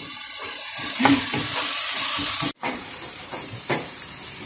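Onion-tomato masala sizzling in a non-stick pan as a wooden spatula stirs and scrapes through it. The sound breaks off briefly about halfway through.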